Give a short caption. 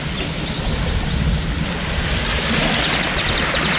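Ocean surf washing onto a sandy beach.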